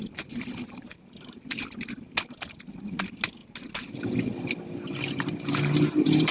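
Leaves and stems rustling and snapping as someone pushes through dense, wet undergrowth. From about halfway a low, steady rumble builds and grows louder, with one sharp snap near the end.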